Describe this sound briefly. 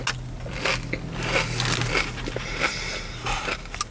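Close-up biting and chewing of crunchy fried onion rings dipped in ranch: irregular crackly crunches, with a few louder ones spread through.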